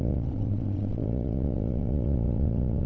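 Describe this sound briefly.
BMW R nineT Scrambler's air/oil-cooled 1170 cc boxer twin through an Akrapovic muffler, heard from the saddle as the bike pulls up through several gears.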